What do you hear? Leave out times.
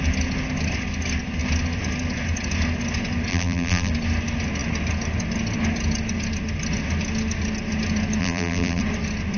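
Sonex light aircraft rolling along the runway, heard from a camera under the wing: a continuous engine and wind rumble with a drone that slowly falls in pitch.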